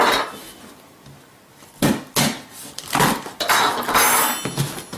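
Cardboard box flaps being pulled open, scraping and rustling against each other: one loud scrape at the start, then a run of scrapes and rubs from about two seconds in.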